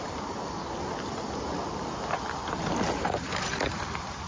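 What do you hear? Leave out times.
E-bike rolling down a dirt trail: a steady rush of tyres on dirt and wind on the microphone.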